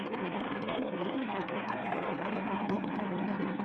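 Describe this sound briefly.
A long freight train of container flat wagons rolling past at steady speed: a continuous loud rumble of steel wheels on the rails.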